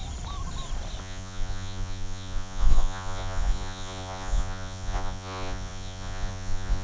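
Open-field ambience: a rapid series of high chirps, about five a second, over a steady low wind rumble on the microphone, with a few rustling footsteps about three and five seconds in.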